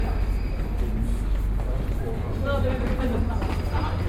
Taitung Station, Taiwan - Walking through the Station
broadcasting sound in the station, Dialogue between tourists, From the platform via underpass, Go to the exit of the station, Binaural recordings, Zoom H4n+ Soundman OKM II